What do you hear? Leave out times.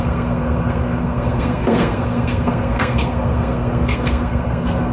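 Rummaging through the drawers of a small kitchen drawer cart: scattered knocks and clatter of things being moved about.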